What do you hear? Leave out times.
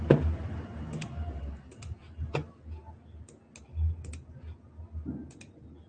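Computer keyboard typing and clicking: irregular sharp key clicks, some in quick runs, over low dull thumps. Heard through a video-call microphone.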